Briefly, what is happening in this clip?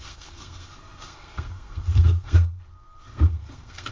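Hand-tool work on a side-by-side's front suspension: scattered clicks and clinks of metal parts and tools being handled.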